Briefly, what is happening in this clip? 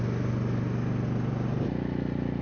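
Cub Cadet 2X 30-inch MAX snow blower's 357 cc four-stroke OHV engine running steadily just after starting.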